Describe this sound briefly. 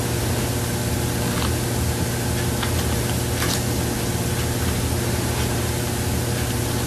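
Steady rushing noise and low hum of a central air conditioner running hard, with a few faint clicks of thin tarot cards being handled.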